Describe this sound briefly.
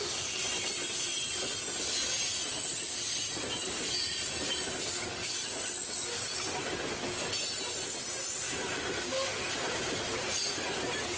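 Loaded coal train's open-top cars rolling past on curved track, steel wheels squealing steadily against the rails with some clacking over the rail joints.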